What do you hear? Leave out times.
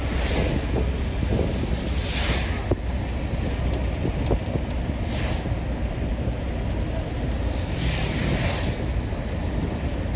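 Steady wind buffeting and road rumble heard from a moving vehicle, with several short hissing swishes of traffic passing on a wet road.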